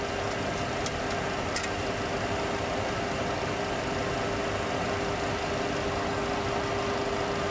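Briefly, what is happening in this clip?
Steady Boeing 737 Classic flight-deck noise during descent.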